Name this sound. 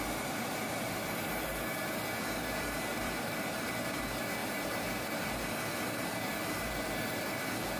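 heat gun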